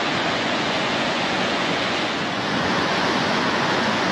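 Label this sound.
waterfall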